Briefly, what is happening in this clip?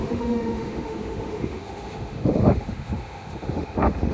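DSB Litra SA S-train at a platform.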